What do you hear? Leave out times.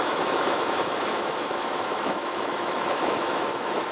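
Car driving along a paved highway: steady engine and tyre noise.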